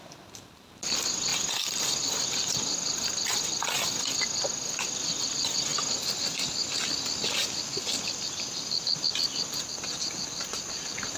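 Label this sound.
insects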